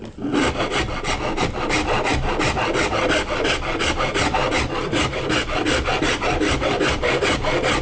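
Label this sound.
wood rasp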